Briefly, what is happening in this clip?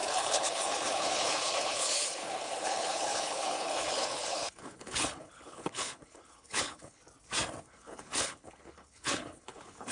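Cutting torch running with a steady hiss as it burns through a seized shock absorber nut at its upper mount.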